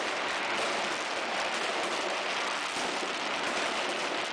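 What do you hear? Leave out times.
Many fireworks exploding at once: a loud, dense, unbroken crackle of countless overlapping bangs.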